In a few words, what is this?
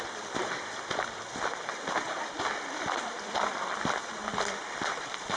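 footsteps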